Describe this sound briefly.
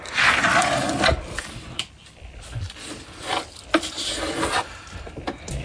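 Hand sanding on fiberglass: short, irregular scraping strokes of sandpaper along a panel edge.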